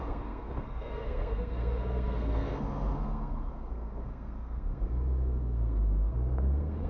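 A car's engine and road noise inside the cabin, a steady low rumble that grows louder in the second half as the car pulls away.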